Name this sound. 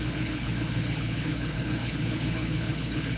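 car engine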